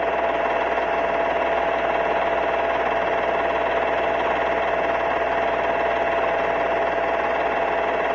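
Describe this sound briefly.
Film projector running: a steady mechanical whine made of several fixed tones over a hiss, unchanging throughout.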